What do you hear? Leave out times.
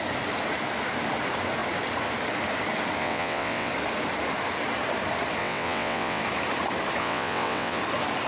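Waterfall pouring into a plunge pool: a steady, even rush of falling water.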